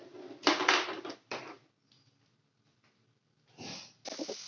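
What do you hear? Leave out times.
Pink plastic mesh food covers rattling and knocking as they are handled and set down over plates on a wooden counter, in a run of short clattering bursts.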